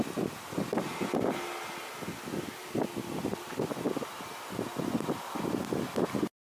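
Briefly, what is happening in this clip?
Gusty wind buffeting the camera microphone outdoors, in irregular surges with short lulls between them.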